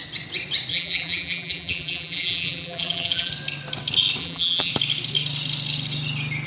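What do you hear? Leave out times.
Swiftlets twittering.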